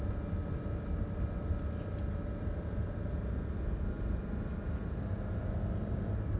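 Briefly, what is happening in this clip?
Car engine and tyre noise heard from inside the moving car, a steady low drone.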